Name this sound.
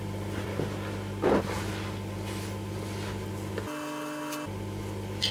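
room tone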